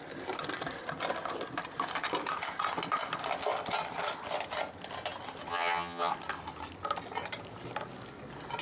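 Dog eating dry kibble from a stainless-steel bowl: quick, irregular crunching and clicking of the kibble against the metal, busiest in the middle and thinning out near the end.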